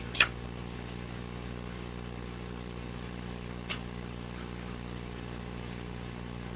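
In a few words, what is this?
hum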